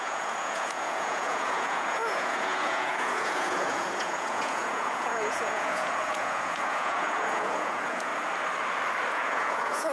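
Road traffic noise: a vehicle passing that swells about two and a half seconds in and fades, over a steady traffic hum.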